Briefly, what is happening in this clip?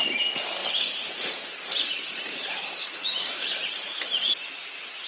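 Several songbirds singing, a busy run of short chirps and trills from different birds.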